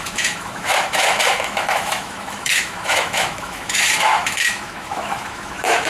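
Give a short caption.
Rice being washed by hand in a large metal basin of water.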